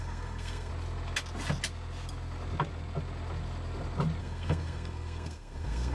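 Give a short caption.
Renault R5 engine running at a steady note, heard from inside the cabin.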